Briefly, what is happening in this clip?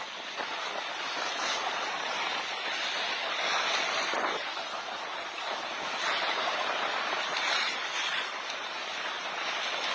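Steady rushing noise of a small boat under way on choppy open sea, water and wind against the hull and microphone, swelling now and then.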